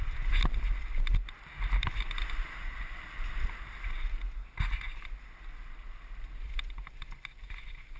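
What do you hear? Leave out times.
Wind buffeting the microphone of a mountain bike's action camera on a fast descent, with the steady hiss of tyres rolling over a gravel trail. Sharp knocks from bumps in the trail come now and then.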